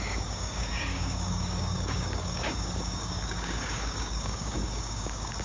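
Steady high-pitched insect chorus, with faint low rumbling from the phone being handled and one sharp click about two and a half seconds in.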